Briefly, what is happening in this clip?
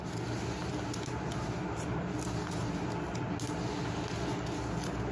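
Hands handling and peeling a thin plastic film packet on a workbench.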